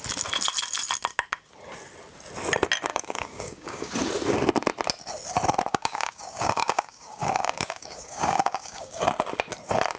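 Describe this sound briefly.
Close-miked crunching and chewing of hard mini candies: a dense, irregular run of crisp cracks.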